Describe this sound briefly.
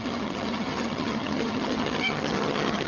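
00 gauge model train, a steam-outline locomotive hauling coaches, running along the layout track with its wheels clicking over the rail joints.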